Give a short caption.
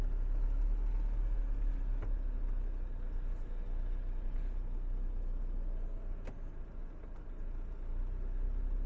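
Motorhome engine running with a steady deep rumble as the van drives slowly, its pitch wavering a little.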